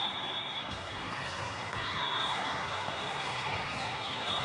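Echoing din of a large indoor volleyball tournament hall: volleyballs being hit and bouncing on many courts at once, over a background of crowd chatter.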